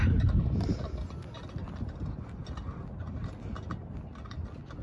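Wind buffeting the phone's microphone, heaviest in the first second and then settling to a steady low rumble with a brief gust near the end, over faint footsteps crunching on a gravel path.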